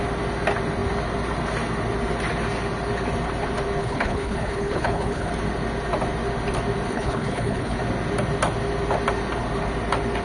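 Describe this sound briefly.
Scattered clicks and knocks of a screwdriver and the plastic casing parts of an HP Officejet 7612 inkjet printer as its screws are taken out, over a steady mechanical hum.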